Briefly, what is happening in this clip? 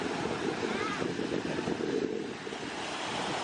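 Wind buffeting an uncovered microphone, a rough, gusty rumble, over the wash of small waves breaking on the shore.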